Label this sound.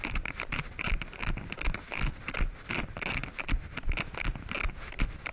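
footsteps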